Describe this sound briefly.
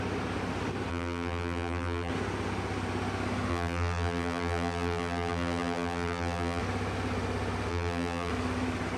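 Suzuki Let's 5 scooter's fuel-injected 49cc four-stroke single-cylinder engine idling steadily.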